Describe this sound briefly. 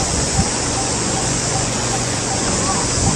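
Outdoor ambience.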